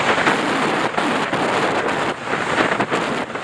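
Wind buffeting the microphone of a camera on a motorcycle riding at highway speed: a loud, steady rush of noise that keeps surging and dipping.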